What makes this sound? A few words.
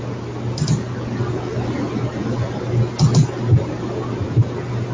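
computer mouse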